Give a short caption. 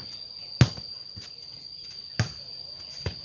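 A light ball kicked and juggled back and forth with bare feet, each touch a sharp thud, about nine in all at an uneven pace.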